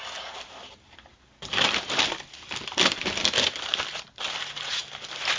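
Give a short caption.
Paper fast-food bags and sandwich wrappers crinkling and rustling as the food is taken out and unwrapped, in uneven bouts with short pauses.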